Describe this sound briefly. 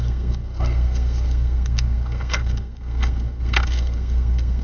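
Scattered scrapes and clicks of a pry tool and broken glass fragments against an iPad's metal frame, as glass shards and glue residue are cleared from the edge, over a steady low hum.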